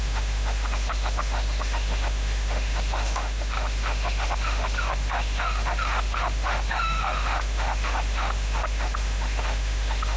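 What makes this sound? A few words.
partridge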